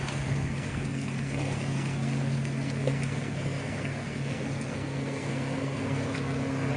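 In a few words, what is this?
motorboat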